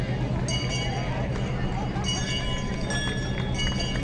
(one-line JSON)
{"title": "Westville Canada Day Parade, July 1st 2010 11.30hrs", "date": "2010-07-01 11:30:00", "latitude": "45.56", "longitude": "-62.71", "altitude": "68", "timezone": "America/Halifax"}